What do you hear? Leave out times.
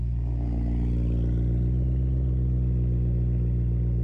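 Supercharged BMW M3's V8 idling through aftermarket remote-controlled valved mufflers.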